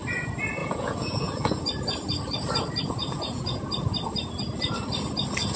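Outdoor ambience: a high, short chirp repeats evenly about three times a second over a steady low rumble, with a few quick lower chirps near the start.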